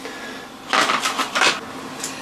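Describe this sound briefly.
Small steel parts clicking and rattling as they are handled and picked from a plastic parts tub.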